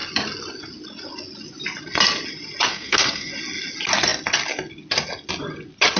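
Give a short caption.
A metal utensil clinking and knocking against a frying pan.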